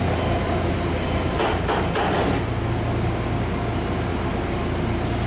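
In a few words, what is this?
train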